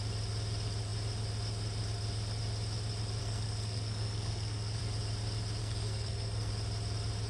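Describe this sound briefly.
1992 Toyota 4Runner engine idling steadily.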